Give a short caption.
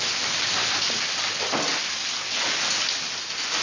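Hailstorm: hailstones and rain pelting a stone-paved courtyard in a dense, steady patter, with a few louder clattering hits.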